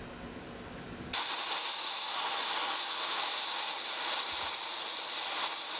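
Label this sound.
air blow gun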